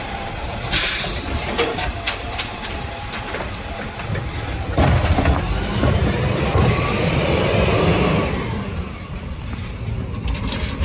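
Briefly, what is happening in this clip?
Side-loading garbage truck's diesel engine running while its automated arm grips a wheelie bin, lifts it and tips it into the hopper.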